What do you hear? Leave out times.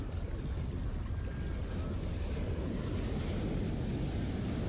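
Wind buffeting the microphone over surf breaking and washing up the sand: a steady, heavy rumble with the wash of the waves on top.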